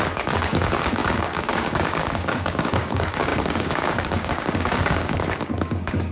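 A string of firecrackers going off: a rapid, continuous crackle of small bangs that thins out near the end.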